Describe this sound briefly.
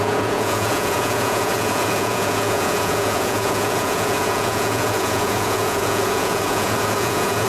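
Round-rod wood sanding machine running steadily as a curved wooden chair part is fed through it, making a constant machine whine over a loud hiss.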